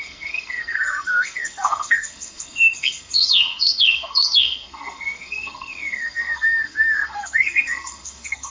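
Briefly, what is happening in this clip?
White-rumped shamas singing.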